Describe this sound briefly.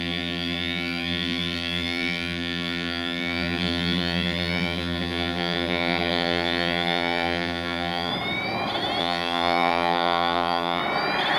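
Approaching freight train of tank wagons hauled by an electric locomotive, with a high-pitched warbling squeal from the wheels and rails.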